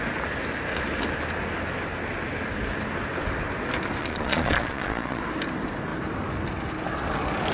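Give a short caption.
Wind rushing over the microphone of a moving e-bike.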